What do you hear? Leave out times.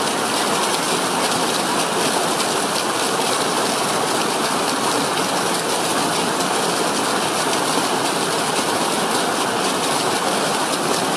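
A small stream cascading over rocks, a steady rush of white water.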